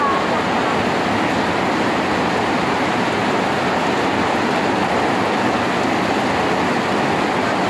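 A steady, even rushing noise that holds at one level throughout, with no rhythm.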